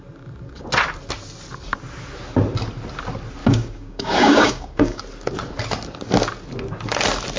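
A sealed trading-card box being handled on a tabletop: irregular knocks and scrapes of the cardboard box, then crinkling of its plastic shrink wrap being torn off near the end.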